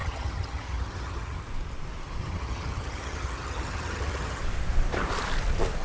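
Small waves breaking and washing through shallow water over rocks, with wind rumbling on the phone's microphone. A brief louder burst of splashing comes about four and a half seconds in.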